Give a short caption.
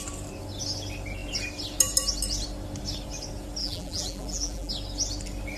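A utensil stirring flour-and-milk batter briskly in a glass bowl.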